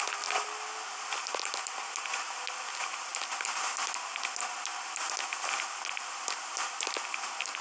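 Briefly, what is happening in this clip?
Typing on a computer keyboard: quick, irregular key clicks in runs with short pauses as code is entered.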